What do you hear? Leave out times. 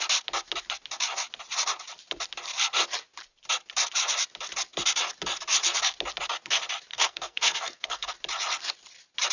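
Sketching.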